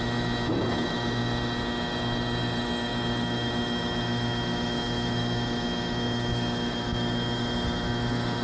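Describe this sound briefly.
Steady electrical hum made of several held tones, the lowest one pulsing evenly on and off.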